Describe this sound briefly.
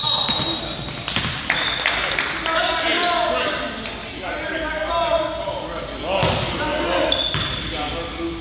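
Basketball dribbled on a hardwood gym floor, with repeated sharp bounces echoing in the large hall. Sneakers squeak now and then, and players' voices call out indistinctly.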